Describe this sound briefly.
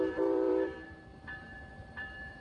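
Siemens ALC-42 diesel locomotive's Cummins engine running close by.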